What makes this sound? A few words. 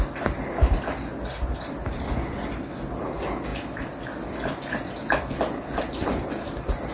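cricket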